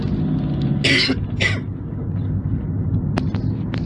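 A person coughing twice in quick succession, about a second in, over the steady low drone of a van's engine and road noise heard inside the cabin.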